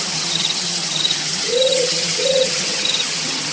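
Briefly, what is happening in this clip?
Night forest ambience.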